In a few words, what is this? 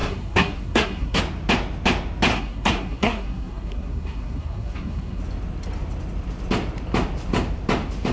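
hammer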